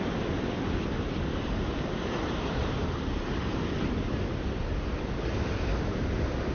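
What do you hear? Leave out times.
Ocean surf breaking and washing up on a sandy beach, a steady rush, with wind buffeting the microphone.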